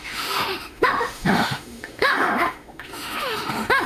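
A dog barks several times and growls in play, snapping up at a toy.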